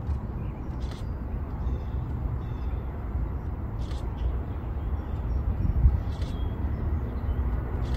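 Steady low outdoor rumble with a few faint, short high ticks spread through it; the rumble grows a little louder near the end.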